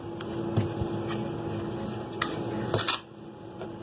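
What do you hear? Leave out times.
Blue painter's tape being pulled off the roll in a few short rips and smoothed down by hand onto a wooden block, with small rustles and taps of handling between.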